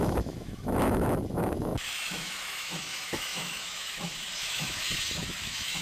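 Steam locomotive letting off steam: a loud steady hiss with faint soft beats about twice a second underneath. It is preceded by about two seconds of heavy low rumbling.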